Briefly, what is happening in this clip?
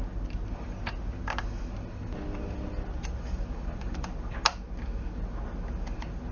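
Irregular small metal clicks and ticks of a screwdriver tip nudging a nut round inside an air rifle's wooden stock.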